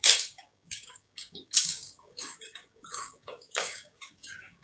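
Close eating sounds: crisp papad snapped by hand and chewed, and fingers working water-soaked panta bhat rice on a steel plate, in a run of irregular short crunches and wet squishes. The sharpest crunches come right at the start and again just before two seconds in.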